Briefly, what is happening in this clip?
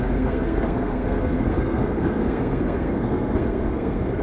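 A train running on the railway, a steady low rumble that slowly fades as it moves away.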